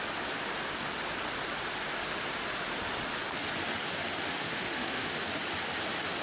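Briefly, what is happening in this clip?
Water of a forest stream rushing over rock terraces and small rapids.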